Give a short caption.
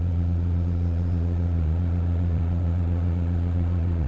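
Car engine running at a steady speed: a low, even hum with no revving.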